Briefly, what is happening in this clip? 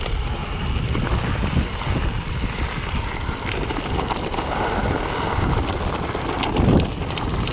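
Wind noise on the microphone over mountain bike tyres rolling on a gravel track, with the crunch of gravel and occasional clicks and knocks from the bike over bumps.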